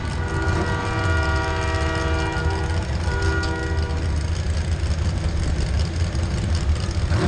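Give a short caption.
A demolition derby car's engine idling steadily, heard from inside the stripped cabin.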